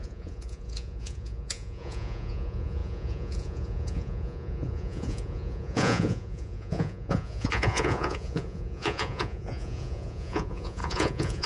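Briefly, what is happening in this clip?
Hand ratchet clicking, with metal clinks from the socket and extension, as a bolt on the rear engine mount is backed out. The clicks come in scattered bursts with pauses between them, over a low steady hum.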